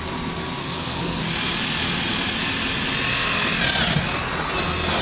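DeWalt 10.8-volt cordless drill driver running steadily with a motor whine. Its pitch dips briefly about three and a half seconds in.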